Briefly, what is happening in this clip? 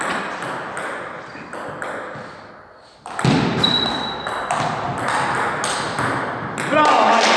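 Table tennis ball clicking sharply off bats and table during rallies, echoing in a large hall.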